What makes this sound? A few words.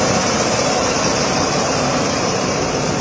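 truck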